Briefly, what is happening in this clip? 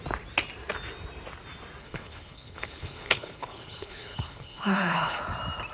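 Steady high-pitched drone of insects in summer woodland, with scattered footsteps on a rocky dirt trail.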